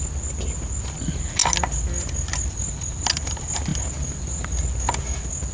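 Channel-lock pliers clicking against a camshaft actuator solenoid and the engine's valve cover while the solenoid is worked loose: one sharp metal click about one and a half seconds in and two fainter ones later, over a faint steady high whine.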